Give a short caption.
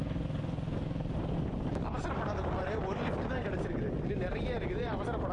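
Motorcycle engine running steadily at road speed, with wind rushing over the microphone.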